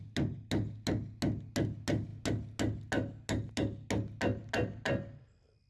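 A hammer tapping wood shims into the sealed seam between a boat hull and its crossbeam, to wedge them apart: a steady run of sharp, even blows, about three a second, that stops about five seconds in.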